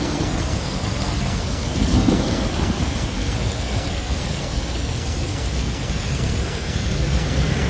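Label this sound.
traffic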